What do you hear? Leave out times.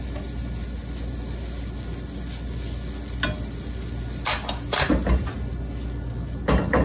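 Butter melting with a faint sizzle in a nonstick frying pan while a slotted spatula pushes it around. The spatula knocks and scrapes against the pan.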